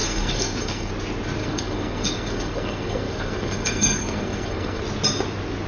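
Metal forks clicking and scraping against dinner plates while eating, a few separate clinks, the sharpest about three and a half seconds in.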